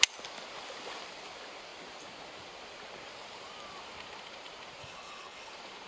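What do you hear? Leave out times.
Steady hiss of running water.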